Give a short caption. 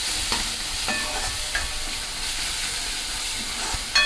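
Chopped onions frying in hot oil and ghee in a kadhai, a steady sizzle, while a steel ladle stirs and scrapes through them, with a few short ringing clinks of the ladle against the pan.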